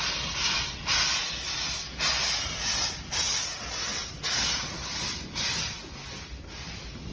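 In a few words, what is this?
steam locomotive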